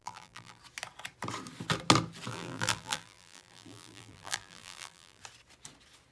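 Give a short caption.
Gloved hands working the slide of a toy P30 replica pistol off its frame: scattered, irregular clicks, taps and scrapes of the parts.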